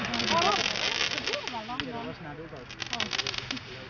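A red Weco Torpedo firework going up, with a rapid run of crackling clicks in its first second. A single sharp click follows about two seconds in, and scattered crackles come near the end.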